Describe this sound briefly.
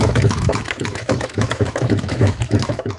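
Horse hooves clip-clopping in a fast, even beat on a hard road surface.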